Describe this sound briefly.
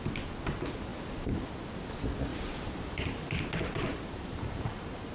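Computer keyboard keys tapped in short runs of faint clicks while numbers are typed.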